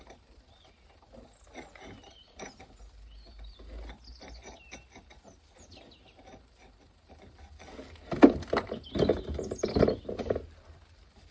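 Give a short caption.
Gloved hands fitting a broken stone rosette back onto a stone balustrade with quick-drying cement: small scrapes, taps and clicks of stone and glove.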